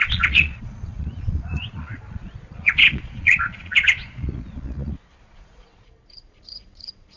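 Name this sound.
bird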